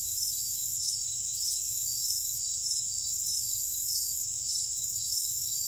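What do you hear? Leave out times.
A chorus of crickets chirping steadily in a high, evenly pulsing rhythm over a low rumble.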